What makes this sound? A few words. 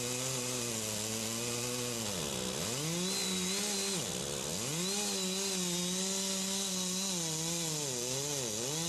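chainsaw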